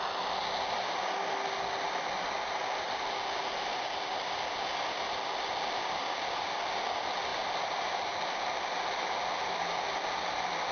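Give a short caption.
CNC router spindle running with a 90-degree quarter-inch V-bit carving lines into wood: a loud, steady whine and hiss.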